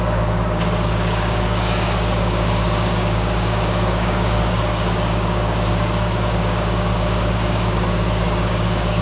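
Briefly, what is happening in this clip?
A fire engine's diesel engine runs with a steady, unchanging drone.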